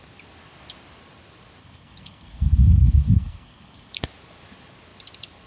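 Light clicks of a computer mouse and keyboard, some single and some in quick runs of two or three, with a low muffled puff about halfway through.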